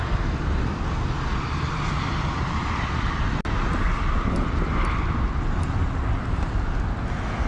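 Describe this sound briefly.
Wind rumbling on the microphone.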